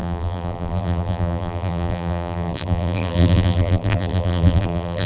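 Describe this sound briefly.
Wind rumbling on the microphone, with a few light clicks.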